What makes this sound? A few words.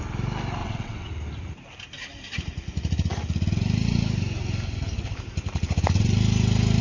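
motorcycle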